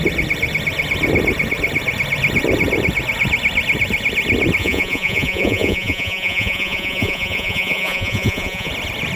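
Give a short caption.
An alarm bell ringing continuously with a fast, even pulsing tone, with intermittent low rumbling underneath.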